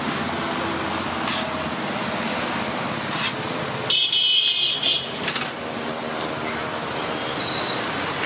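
Steady road traffic noise with vehicle horns honking now and then, including a short high-pitched toot about four seconds in.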